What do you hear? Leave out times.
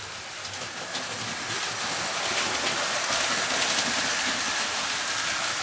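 00-gauge model trains running on the layout: a steady rushing rumble of wheels on track and small motors, swelling and fading several times as trains pass nearer and farther away.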